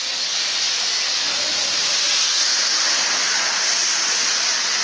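Steady, loud hissing background noise, even throughout, with no distinct knocks or voices.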